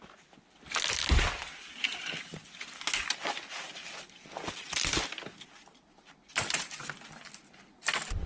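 Irregular crunching, cracking and rustling as a long dead branch with snow-laden twigs is pulled and handled while boots tread in deep snow, the loudest crunch about a second in. A low rumble starts near the end.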